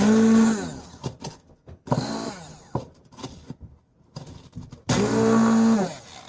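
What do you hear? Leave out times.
Hand-held stick blender pulsed on and off in a series of bursts, grinding snack crackers in a plastic cup; each time its motor whines up to speed and winds down.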